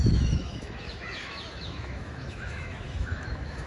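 Birds calling: a quick run of high, falling chirps in the first second, then scattered short calls, over a steady low outdoor background.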